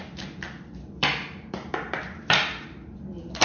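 A tarot deck being shuffled by hand: a quick run of card clicks, with a louder slap about every second.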